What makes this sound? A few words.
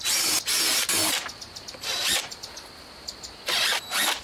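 power drill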